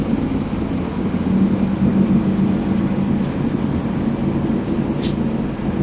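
Steady low background rumble, with two brief high swishes about five seconds in.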